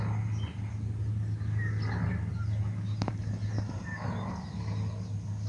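Outdoor ambience: a steady low drone with faint, scattered bird chirps and one sharp click about three seconds in.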